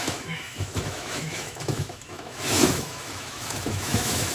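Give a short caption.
Cardboard box flaps and a plastic wrapping bag rustling and crinkling, with a few knocks, as a heavy wheel is lifted out of its shipping box.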